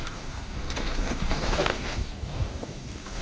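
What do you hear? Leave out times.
Wind buffeting a helmet-camera microphone over the rumble and rattle of a downhill mountain bike rolling over a rough dirt trail.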